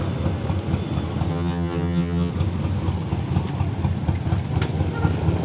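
Truck diesel engine idling steadily with a low rumble.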